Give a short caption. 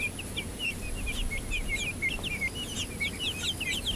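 Young chickens peeping without pause, many short falling cheeps overlapping in a dense chatter.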